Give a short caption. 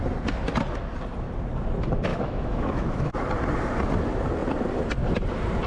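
Skateboard wheels rolling over rough concrete.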